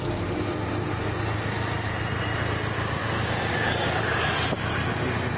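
Scooter riding along a road: a steady low engine hum under a loud, even rushing noise.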